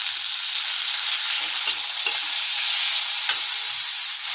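Chopped tomatoes and green chillies sizzling in hot oil in a metal kadai with fried onion and spices, a steady hiss. A metal spatula stirs them, scraping and knocking against the pan a few times.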